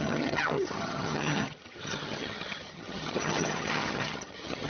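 Close rustling and swishing of nylon fabric and camping gear being handled, in several short bursts, some with a sliding sweep down in pitch.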